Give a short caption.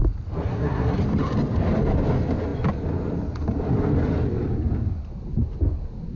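Kayak paddling.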